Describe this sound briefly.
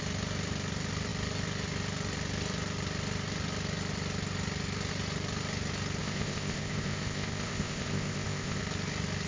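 Excavator-mounted hydraulic rock drill hammering steadily into rock.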